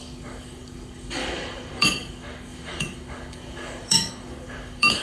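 Spoon clinking against a plate of rice: four sharp ringing clinks about a second apart, the third fainter, with a short scrape just before the first.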